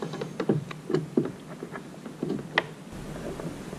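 Irregular small clicks and taps of hard plastic parts being handled as an LED headlight bulb and its wiring plug are worked into a Ski-Doo snowmobile's headlight housing, with one sharper click about three seconds in.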